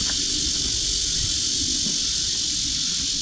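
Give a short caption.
A dense, steady, high-pitched chorus of summer cicadas in the trees.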